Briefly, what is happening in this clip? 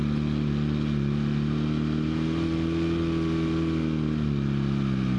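Off-road vehicle's engine pulling across sand.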